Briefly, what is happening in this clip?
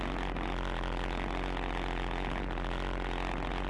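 A 2008 Sea-Doo GTI 155 personal watercraft under way: its Rotax three-cylinder four-stroke engine and jet pump run loud and steady, with water rushing and splashing at the hull.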